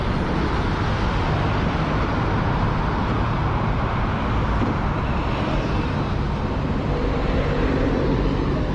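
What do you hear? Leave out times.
Motorcycle riding through city traffic: steady wind rush over the camera's microphone, with the bike's engine running underneath.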